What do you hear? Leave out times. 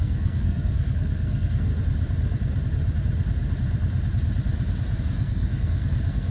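ATV engines idling while the quads stand still: a steady low engine rumble with no revving.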